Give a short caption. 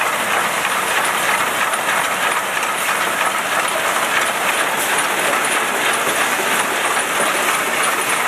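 Gernep Labetta rotary bottle-labelling machine running on a production line: a loud, steady mechanical clatter of many fast fine clicks.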